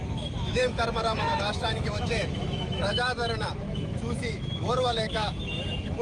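A man speaking in phrases with short pauses, over a steady low background rumble.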